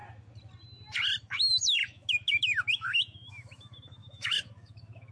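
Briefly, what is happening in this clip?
Oriental magpie-robin (kacer) singing.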